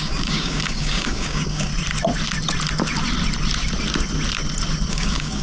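Light, sharp clicks and ticks repeating about two to three times a second, somewhat unevenly, from a pedal-driven fishing kayak's drive being pedalled as it moves over the water.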